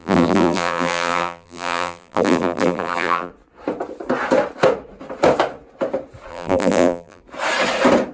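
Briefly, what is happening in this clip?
A Magnacleanse flushing unit, its hose connectors and its plastic carry case being handled on a concrete floor. A few light clicks and knocks come first.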